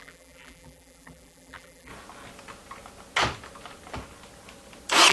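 Ryobi cordless 18-gauge brad nailer firing a brad into MDF: one loud shot lasting about half a second near the end, after a fainter knock about three seconds in.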